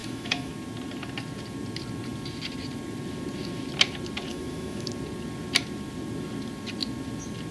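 Scattered light metallic clicks and taps from a hand and small tool handling the newly fitted clutch on a small ATV engine, a few single ones, then a quick cluster near the end, over a faint steady hum.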